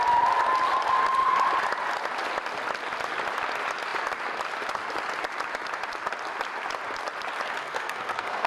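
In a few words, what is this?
audience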